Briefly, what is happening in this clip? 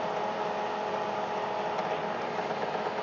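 Cabin noise of a 2002 Blue Bird CS transit bus under way: its Cummins ISL9 diesel and Allison B400R automatic transmission running with a steady whine.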